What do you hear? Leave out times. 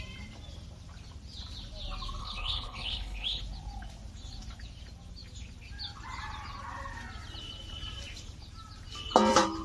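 Backyard chickens clucking and small birds chirping in quick, falling notes.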